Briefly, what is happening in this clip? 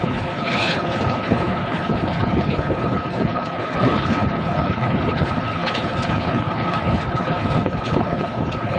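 Ride in an open-sided passenger three-wheeler.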